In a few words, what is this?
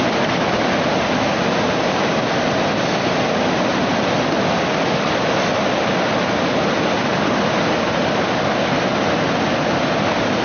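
rapids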